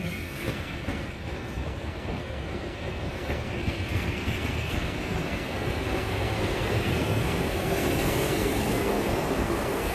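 Matterhorn Gotthard Bahn metre-gauge passenger train passing close by: a steady loud rumble and rattle of its wheels on the rails, with a thin high wheel squeal.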